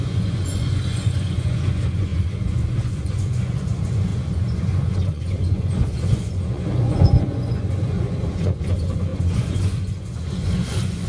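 Steady low rumble of a vehicle riding in slow traffic, heard from inside its cabin, with one short knock about six and a half seconds in.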